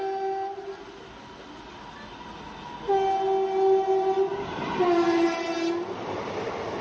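Indian Railways train horn: a short blast, then a longer one, then a lower-pitched blast as the train passes at speed, followed by the steady noise of the train running by.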